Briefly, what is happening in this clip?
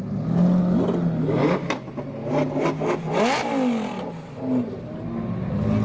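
Loud performance car engines revving and accelerating away one after another, their pitch rising and falling through the gears. First a Lamborghini Aventador's V12.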